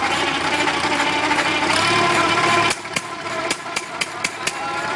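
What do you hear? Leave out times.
Farmall tractor engine running and rising in pitch as it turns a 1.5 hp Sattley hit-and-miss engine over by V-belt.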